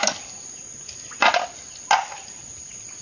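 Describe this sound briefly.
Insects or cicadas droning steadily at a high pitch, over many short sharp clinks of field snails being dropped into a metal basin as they are picked from the mud by hand.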